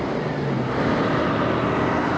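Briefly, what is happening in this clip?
Tata lorry's diesel engine running as the lorry drives past.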